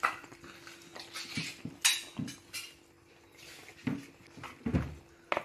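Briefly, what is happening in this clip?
Cats eating wet pâté food from a clear plastic tray: scattered wet chewing and lapping noises and light clicks and knocks as the tray is bumped.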